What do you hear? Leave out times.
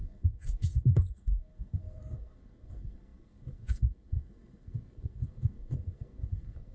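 Pencil drawing on paper: the hand and pencil rubbing and bumping on the sheet, with many irregular low knocks and a few sharp clicks.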